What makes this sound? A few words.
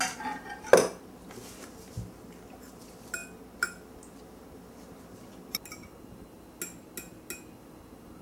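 cutlery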